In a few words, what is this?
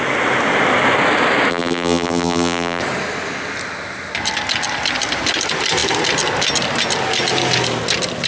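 car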